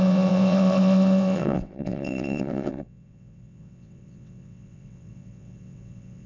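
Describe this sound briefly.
Vifly X150 FPV quadcopter's motors and propellers buzzing at a steady high pitch.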